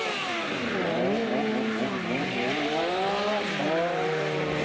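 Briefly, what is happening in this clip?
Sport motorcycle engines held at high revs with a rear tyre spinning on pavement in a burnout.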